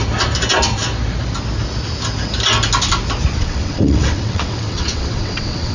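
A few separate light metallic clicks and taps as a U-bolt exhaust clamp is handled and fitted over a 2.25-inch exhaust pipe joint, with a duller knock about three and a half seconds in.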